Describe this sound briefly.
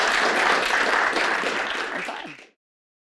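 Audience applauding steadily.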